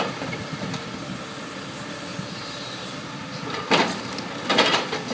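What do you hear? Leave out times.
Caterpillar 320B hydraulic excavator's diesel engine running steadily while its demolition jaws break up a concrete building.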